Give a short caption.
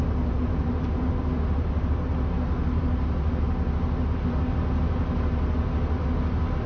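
Steady drone of a woodchip carrier under way, its engines and machinery making a loud low hum with several steady tones over it, unchanging throughout.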